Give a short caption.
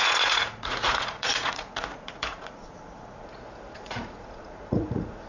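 Toasted bread cubes being stirred in a sizzling butter and maple-syrup caramel in a frying pan.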